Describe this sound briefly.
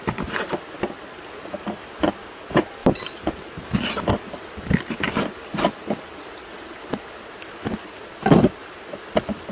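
Kitchen knife cutting a yellow capsicum on a wooden cutting board: irregular knocks and clicks of the blade on the board.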